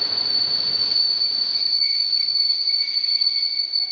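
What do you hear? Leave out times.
Passenger train hauled by an EP09 electric locomotive running through the station.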